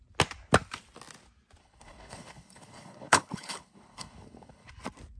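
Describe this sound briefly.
Small hatchet chopping into a round of firewood on a chopping block to split it: sharp wood-splitting strikes.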